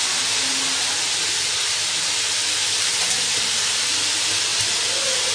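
Soybean mince filling sizzling steadily in hot oil in a kadhai, freshly splashed with soy sauce.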